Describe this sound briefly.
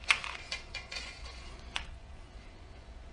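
Sharp clicks and light taps of small parts being handled: a plastic Lego 9V train connector pressed onto a track piece and a metal probe pin touched to its contacts.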